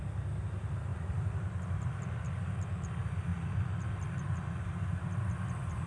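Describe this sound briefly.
WD102Pro combine harvester engine running steadily under load as the machine cuts standing rice, a continuous low drone.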